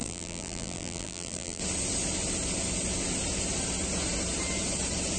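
Compressed-air gravity-feed spray gun spraying the final coat of paint onto a car bumper: a steady hiss of air and atomised paint.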